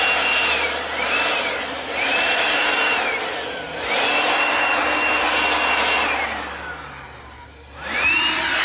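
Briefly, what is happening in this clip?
Hercules 20V cordless compact jobsite blower run in repeated trigger pulls, blowing leaves and dust along a concrete floor. Each of about six bursts is a rush of air with a high motor whine that rises as the motor spins up and slides down as it winds down after the trigger is let go; the last burst is the longest.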